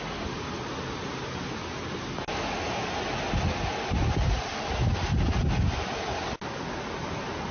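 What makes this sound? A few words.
rain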